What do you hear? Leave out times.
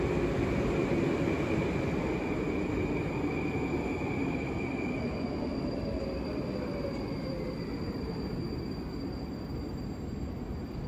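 Moscow metro train running on the Big Circle Line: a steady rail rumble with a high wheel squeal. The noise slowly gets quieter and a motor whine falls in pitch as the train slows down.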